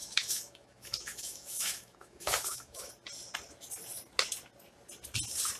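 Sheets of paper being shuffled and slid across a desk: a run of short, irregular rustles.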